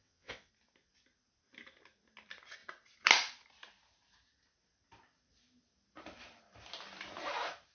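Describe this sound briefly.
Drill-set parts and packaging being handled by hand.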